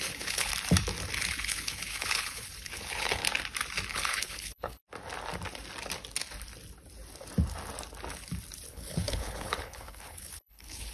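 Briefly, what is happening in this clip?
Reformed gym chalk chunks crushed and squeezed by hand in water: continuous wet crunching and crackling.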